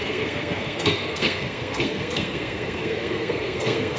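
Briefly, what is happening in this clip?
Passenger train's coaches passing close by at speed.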